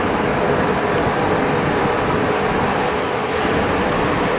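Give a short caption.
Steady city street noise: a continuous rumble of traffic and building machinery with a faint steady hum through it.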